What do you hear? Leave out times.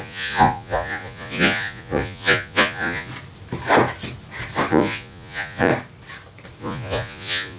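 Hands kneading sticky, freshly mixed bread dough in a plastic bowl: irregular short squelching and knocking sounds with brief pauses between them.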